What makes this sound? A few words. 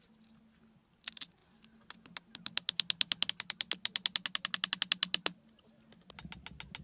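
knife chopping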